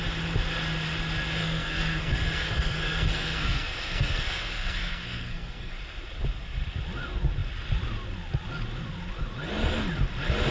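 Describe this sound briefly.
Yamaha VX Sport WaveRunner's four-stroke engine running under way, its note stepping up and down with the throttle over the rush of spray and wind.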